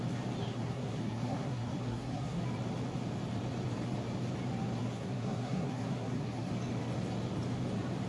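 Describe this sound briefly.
A steady low machine hum that does not change in pitch or level, with no distinct knocks or starts.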